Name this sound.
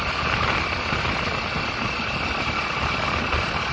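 vehicle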